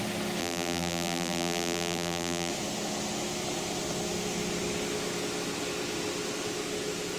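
A truck engine idling steadily nearby: a low hum with a few steady tones, the lowest of which fades out about halfway through.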